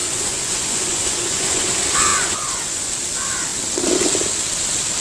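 A few short crow caws, most in the second half, over the steady hiss of onion and spice paste frying in oil in a metal pan; a short low buzz sounds about three and a half seconds in.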